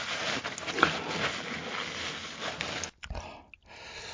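Paper tissue rubbing and dabbing against a sweaty face, a dry scratchy rustle that stops about three seconds in. A few faint, soft sounds follow.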